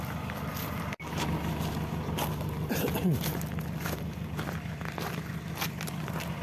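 Nissan Navara pickup engine idling steadily, with footsteps on gravel and twigs; a brief voice about two and a half seconds in.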